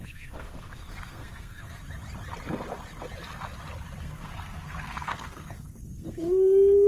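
Water splashing and sloshing around a kayak while a hooked bass is fought on a topwater lure, with scattered small ticks and knocks. Near the end, one long drawn-out shout, held at a steady pitch for about a second.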